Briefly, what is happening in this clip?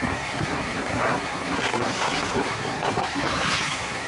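Wind buffeting the microphone on a moving motorcycle: a steady rush of air and road noise with irregular gusty thumps.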